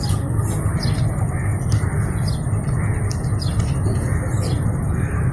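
Birds chirping in short calls that repeat about every half second to a second, faintly, over a low steady rumble.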